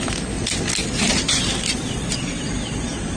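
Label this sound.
onion skins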